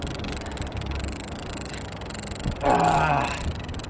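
Big-game conventional fishing reel ticking rapidly, its clicker running as the spool turns with a large white sturgeon on the line. A person's voice is heard briefly about three seconds in.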